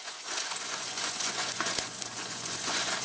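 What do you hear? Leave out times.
Sliced onion sizzling and frying in hot toasted sesame oil in a large pot, stirred with a spatula.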